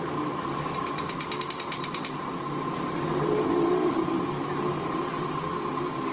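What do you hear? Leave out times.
Steady machine hum with a faint whine, under scattered clicks and scrapes from handwork.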